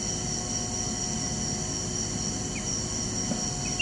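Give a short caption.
Insects trilling steadily, a continuous high-pitched pulsing trill.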